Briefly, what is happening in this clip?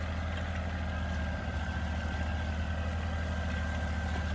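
Caterpillar D2 crawler tractor's diesel engine running steadily under load as it pulls a trailed disc plough through stubble.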